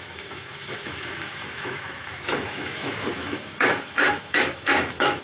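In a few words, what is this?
frying pan stirring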